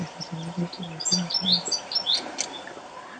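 Small birds chirping in short, falling notes, mostly in the middle of the stretch, over a run of short, low, even-pitched notes repeating about three times a second that stops a little past halfway.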